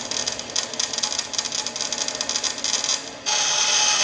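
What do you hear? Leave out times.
Klutch 4x6 metal-cutting bandsaw, set upright, running while a slot is cut into a small piece of its guard.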